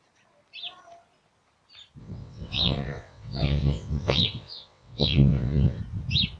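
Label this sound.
bird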